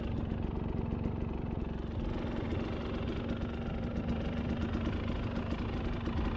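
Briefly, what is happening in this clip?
A fuel-injected two-stroke enduro dirt bike being ridden through sand.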